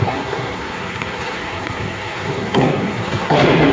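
A man jumping off a diving board into a swimming pool: a short thump about three seconds in, then a loud splash as he hits the water, over the steady hiss of the pool hall.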